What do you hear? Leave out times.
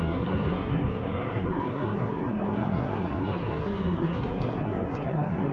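Subway train running at the station, a steady low rumble without pause.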